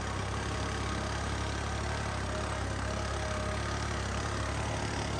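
New Holland 3630 tractor's three-cylinder diesel engine running steadily, with a strong low hum; right at the end the sound suddenly drops much quieter.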